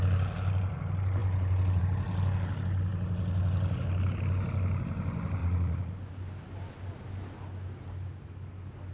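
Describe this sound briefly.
Cigarette racing powerboat's engines running hard with a deep, steady rumble, over a high whine that slowly falls in pitch.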